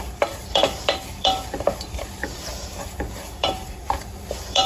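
Wooden spoon stirring thick choux paste in a stainless steel saucepan, with irregular knocks of the spoon against the pan, some ringing briefly. The loudest knock comes near the end. The paste is being dried out over the heat until a film forms on the pan's bottom.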